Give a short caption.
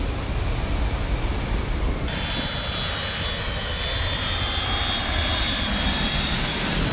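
Jet airliners on low final approach passing overhead: loud, steady engine rumble with a high turbine whine.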